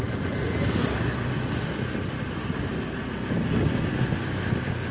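Motorcycle engine running steadily at a low hum, with wind rumbling on the microphone.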